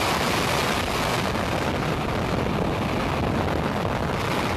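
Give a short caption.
Freefall wind rushing loudly over a helmet camera's microphone during a wingsuit skydive. The rush shifts abruptly in tone several times, the deep part dropping out and coming back.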